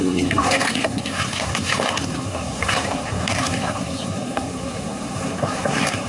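Hands groping through shallow muddy water among grass while feeling for snails, with irregular small splashes and trickling drips.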